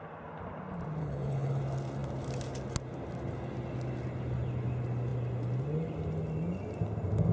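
Chevrolet Corvette C8 Z06 test car's flat-plane-crank V8 driving past at a steady engine note that climbs in pitch near the end as it revs up, growing louder toward the close. A single sharp crack sounds about three seconds in.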